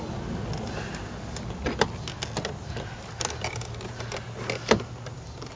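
Screwdriver prying the plastic window-switch bezel out of a 2010 Chevy Traverse door armrest: scattered sharp plastic clicks and snaps, the clearest about two seconds in and just before five seconds. A low steady hum sits underneath.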